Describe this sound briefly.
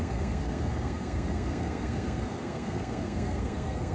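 Packaged heat pump running steadily: the outdoor fan and compressor give an even hum with rushing air.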